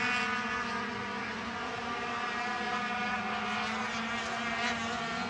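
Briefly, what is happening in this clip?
A field of sport-truck race engines running around a paved oval, several engines droning together, their pitches sliding slowly up and down as the trucks pass.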